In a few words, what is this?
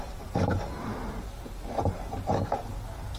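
axe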